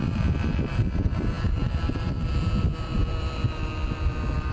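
Keil Kraft Super 60 model plane's small engine droning as it flies past, a thin high note that sags slightly in pitch. Heavy wind buffeting on the microphone.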